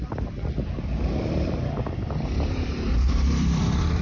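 Wind rumbling on the microphone, with a motorcycle engine becoming audible about three seconds in and growing louder toward the end.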